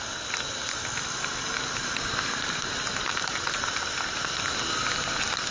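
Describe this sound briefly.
Rain hitting the rider's camera and its microphone on a moving motorcycle: a dense crackle of drop impacts over a steady hiss of rain and wet road.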